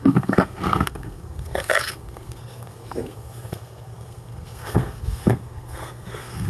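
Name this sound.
handling noise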